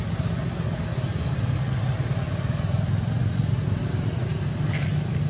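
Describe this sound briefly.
Steady outdoor background noise: a low rumble under a constant high hiss.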